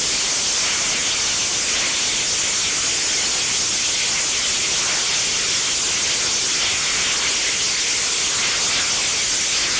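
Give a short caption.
Armadillo Aerospace VTVL rocket's engine firing steadily in flight, a loud, unbroken hiss-like roar that holds one level throughout.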